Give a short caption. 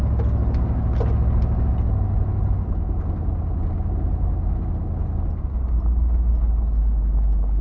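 1977 Jeep Cherokee's engine running as the vehicle drives along a dirt track. Its low hum steps to a new pitch several times as the revs change, with a few short clicks and knocks scattered through.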